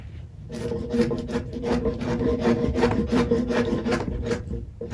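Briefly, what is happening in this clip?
Hand chisel, an old timber-framing slick, paring a pine beam: many short scraping strokes in quick succession as chips come off the wood.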